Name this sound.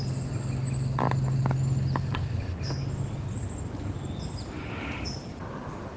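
outdoor ambience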